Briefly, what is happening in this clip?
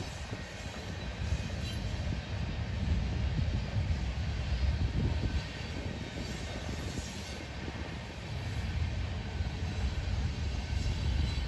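Freight train of ethanol tank cars rolling past, the wheels on the rails making a steady low noise that swells and eases.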